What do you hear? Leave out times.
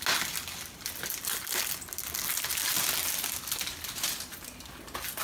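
Plastic shrink wrap being torn and peeled off a Blu-ray case. It starts with scattered sharp clicks and rustles.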